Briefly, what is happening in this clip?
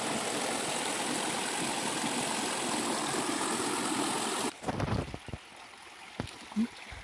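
Stream water rushing, a steady hiss whose character shifts abruptly a few times.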